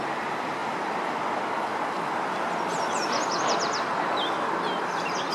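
Small birds chirping in short high twittering runs, about two and a half seconds in and again near the end, over a steady rushing outdoor roar.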